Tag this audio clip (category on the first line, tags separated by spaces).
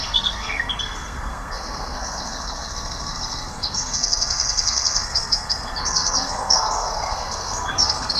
Soundscapes > Nature
phenological-recording natural-soundscape nature field-recording raspberry-pi meadow soundscape alice-holt-forest